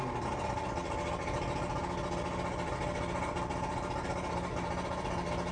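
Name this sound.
outboard motor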